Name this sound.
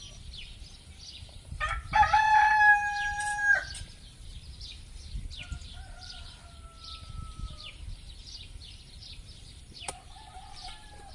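rooster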